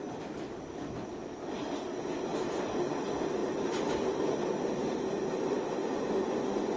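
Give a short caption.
R68A subway train running at speed, heard from inside the car.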